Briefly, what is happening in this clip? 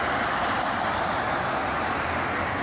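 Road traffic: cars passing close by, with engine hum and tyre noise swelling and fading as each goes past. The sound jumps abruptly a few times.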